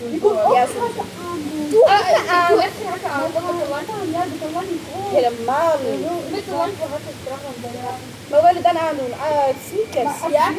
Leuven, Belgique - Young people in the park
In a quiet park, wind in the sycamores and some young people discussing.
13 October 2018, 16:05